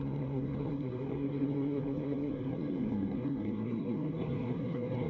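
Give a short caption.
Dirt bike engine heard on board, accelerating up through the gears.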